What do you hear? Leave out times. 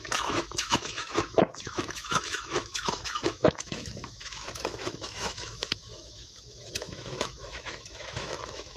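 A person chewing mouthfuls of refrozen soft ice coated in matcha powder.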